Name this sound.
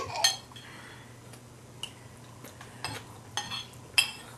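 child laughter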